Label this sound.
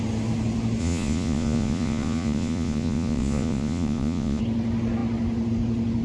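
trolling motor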